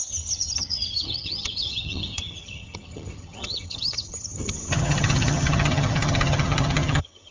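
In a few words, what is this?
birds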